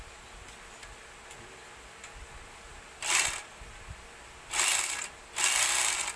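Portable edging (overlock) machine running in three short bursts, each under a second, the last the longest; a test run of the stitch after the needle change.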